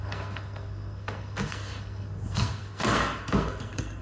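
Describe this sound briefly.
Plastic side pieces and steel tube bars of a Hozelock hose reel frame knocking and clicking together as they are pushed and fitted by hand: scattered short knocks.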